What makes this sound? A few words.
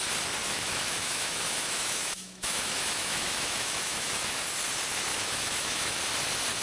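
hiss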